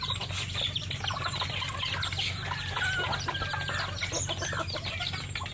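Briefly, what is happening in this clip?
A flock of chickens and chicks clucking while they peck at feed around a plate, with many small pecking clicks.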